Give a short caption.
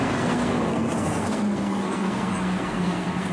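Congested road traffic: car and truck engines running as vehicles creep along.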